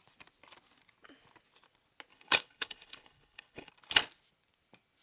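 Cardboard earphone box being handled and pried open by hand: scattered light scrapes and clicks, with two loud sharp sounds about two and a half and four seconds in.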